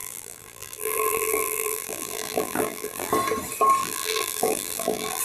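Sliced onions and ginger-garlic paste sizzling in oil in a metal pot while a spatula stirs and scrapes the pot bottom in repeated strokes; the sizzle grows louder about half a second in.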